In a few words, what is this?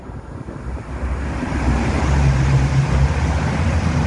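motor vehicle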